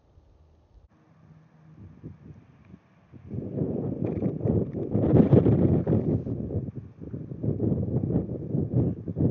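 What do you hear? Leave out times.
Wind buffeting the phone's microphone as low rumbling gusts.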